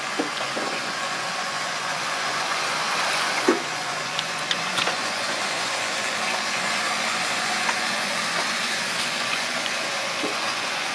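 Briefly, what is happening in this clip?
Tri-ang or Lima model railway locomotives running on track: the small electric motors and wheels whir steadily, with a few sharp clicks.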